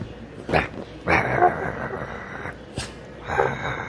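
Small dog huffing and snorting while being played with and rubbed: a few short, sharp snorts and two longer noisy huffs, the first about a second in.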